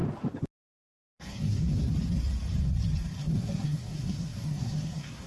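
Heavy thunderstorm downpour: a loud, low, fluttering rumble with faint rain hiss above it. The sound cuts out completely for under a second, about half a second in.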